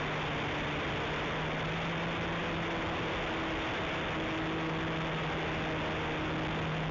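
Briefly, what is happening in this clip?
Wot 4 Mk3 radio-controlled model plane in flight, heard from its wing-mounted camera.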